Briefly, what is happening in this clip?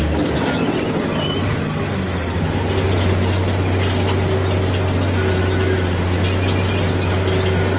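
Heavy bulldozer diesel engine running steadily under working load.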